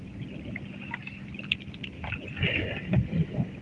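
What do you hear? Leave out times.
A fisherman handling a nylon fishing net in a wooden boat: the net rustles and there are small clicks and knocks, with water sounds around the hull, over a steady low hum.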